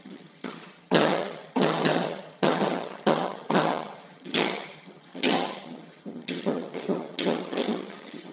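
Boots and shoes stepping, stomping and jumping on a wooden floor through a line-dance routine. An irregular string of thuds and taps, each with a short echo, gets louder about a second in.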